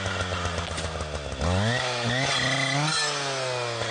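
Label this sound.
brushcutter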